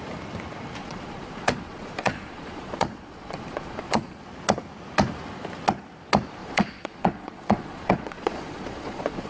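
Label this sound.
hatchet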